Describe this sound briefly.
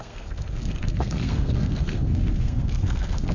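Kayak moving on open water.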